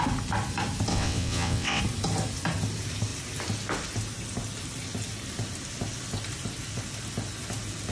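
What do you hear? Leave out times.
Soup bubbling in a stainless steel pot while a spoon stirs it and taps against the pot.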